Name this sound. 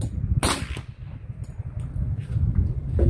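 pistol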